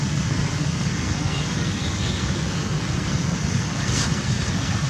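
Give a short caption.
Steady low outdoor rumble without pitch.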